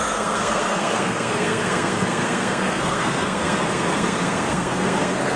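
Caterpillar C175 20-cylinder diesel generator set running, a loud, steady mechanical din.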